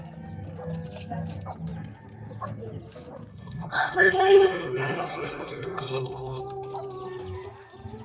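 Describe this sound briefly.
Chickens clucking, with a rooster crowing several times.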